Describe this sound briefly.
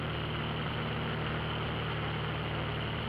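Steady drone of a high-wing light aircraft's engine and propeller in level flight, heard from inside the cabin, unchanging throughout.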